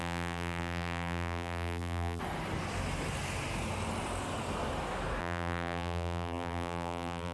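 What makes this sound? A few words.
train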